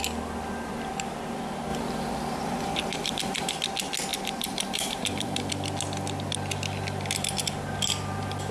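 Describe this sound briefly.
Small metal puzzle padlock being worked with its key: rapid metallic clicks and scrapes of the key and lock parts.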